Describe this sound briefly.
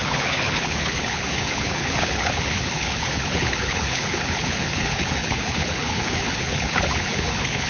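Steady rush of flowing water from a stream or waterfall, broken by a few sharp knocks or clicks.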